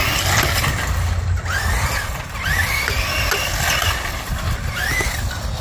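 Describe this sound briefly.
Electric motor of a vintage Monogram Tornado RC buggy whining up and falling back in pitch again and again as the throttle is pulsed through the turns, with a few sharp clicks and a low steady rumble underneath.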